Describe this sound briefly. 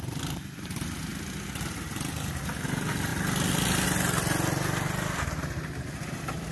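Four-stroke single-cylinder engines of Honda Big Red three-wheelers and a four-wheeler running and revving as they ride. The engine note rises and falls with the throttle.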